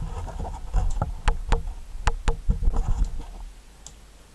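Close handling noise: a hand rubbing and knocking around the microphone while holding a folding knife against the camera, with a low rumble and about six sharp clicks between one and three seconds in.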